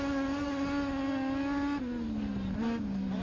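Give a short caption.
Legends race car's Yamaha motorcycle four-cylinder engine heard from inside the cockpit under racing load on a dirt oval.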